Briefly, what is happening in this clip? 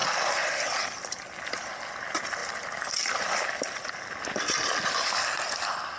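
Quail pieces in thick masala cooking in a large aluminium pan over a fire, with a steady sizzle.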